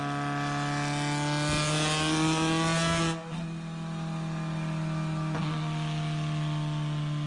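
Alfa Romeo Giulietta TCR race car's turbocharged four-cylinder engine pulling under load on a dynamometer, its pitch rising steadily for about three and a half seconds. It cuts off abruptly as the throttle closes, and a lower steady drone runs on.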